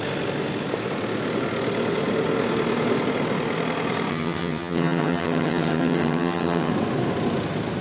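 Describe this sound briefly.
Mercedes-Benz X-Class pickup's 2.3-litre four-cylinder turbodiesel running as the truck drives along a dirt track, with tyre and road noise.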